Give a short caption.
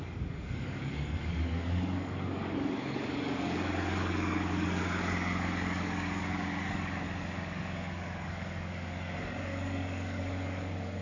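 A rescue boat's engine running steadily, with water rushing.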